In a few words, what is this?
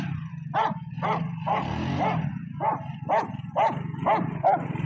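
dog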